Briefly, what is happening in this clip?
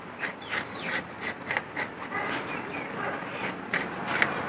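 A small knife scraping and peeling the skin off a lasia stalk: a quick, uneven run of short scrapes and clicks as the blade strips the peel.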